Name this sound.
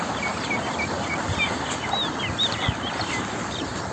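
bird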